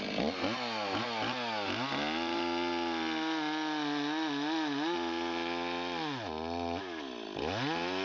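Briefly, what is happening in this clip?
Stock Stihl MS 260 two-stroke chainsaw, with its factory muffler and spark-arrestor screen, running at full throttle and cutting through a hardwood log.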